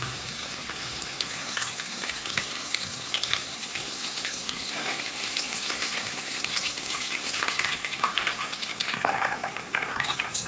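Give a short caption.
Marinated chicken pieces deep-frying in hot oil: a steady crackling sizzle full of small pops.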